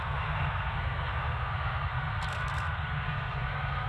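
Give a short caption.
Diesel locomotives running as two trains pass: a steady heavy rumble with a faint whine that rises slowly.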